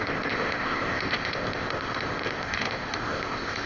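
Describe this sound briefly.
Engine and road noise from a vehicle driving in traffic, steady throughout.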